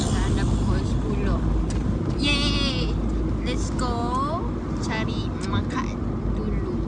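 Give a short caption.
Car running, heard inside the cabin: a steady low rumble of engine and road noise, with voices talking now and then.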